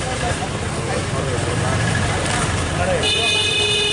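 Outdoor crowd voices over steady road traffic noise. About three seconds in, a vehicle horn sounds for about a second.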